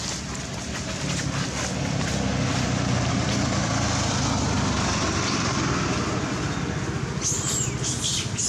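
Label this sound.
vehicle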